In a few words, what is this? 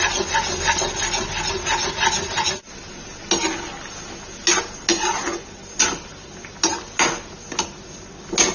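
spoon in pan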